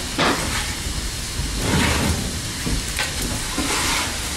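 Wood fire and embers under a copper baking tray in a bake oven: a steady faint hiss with a few sharp crackles or knocks.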